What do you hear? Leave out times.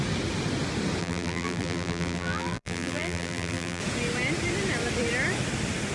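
Steady, dense rush of the American Falls at Niagara, heavy water pouring onto rocks below.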